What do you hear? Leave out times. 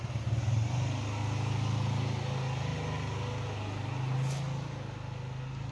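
Domestic cats growling in a low, drawn-out yowl that swells and fades without a break: the threat call of two cats squaring off in a fight.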